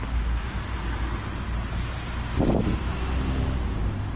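Outdoor street ambience: a steady low rumble of wind on the microphone and traffic, with one brief louder sound a little before the middle.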